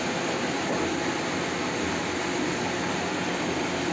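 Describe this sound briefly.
Steady mechanical roar and hum of flatbread bakery machinery.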